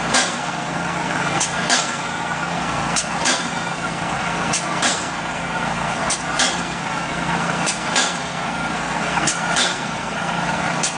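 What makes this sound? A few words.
piling hammer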